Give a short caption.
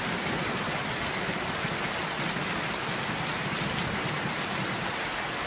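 Heavy rain pouring off a roof edge and splashing on wet ground, a steady dense hiss.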